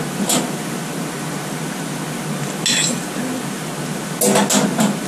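Kitchen utensils and a plate clinking and knocking against crockery as chicken stew is dished up from a slow-cooker crock: a few separate clinks, the sharpest about three seconds in, then a quick run of knocks near the end.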